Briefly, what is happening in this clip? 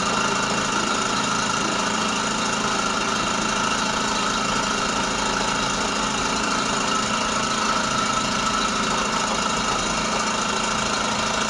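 Steady hum of an electric machine running without pause, with a constant high tone over a lower drone and a background hiss.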